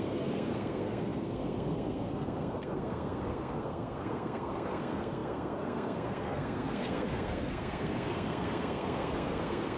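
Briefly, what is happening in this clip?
Ocean surf breaking and washing in over the shallows around the feet, a steady loud rush of water and foam, with wind buffeting the microphone.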